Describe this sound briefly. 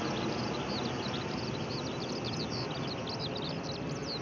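Embraer 170 airliner's turbofan jet engines heard overhead in cloud: a steady rushing jet noise with a slow sweeping, phasing tone as the aircraft moves.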